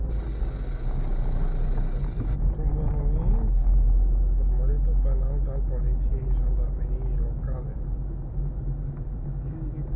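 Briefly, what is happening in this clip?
Car driving slowly along a rough, patched lane, heard from inside the cabin.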